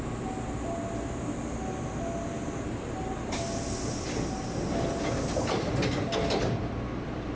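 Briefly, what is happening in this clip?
Hankyu Kobe Line electric train heard from inside the leading car: a steady low rumble.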